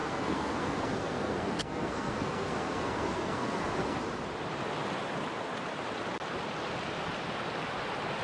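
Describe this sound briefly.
Steady rush of flowing river water.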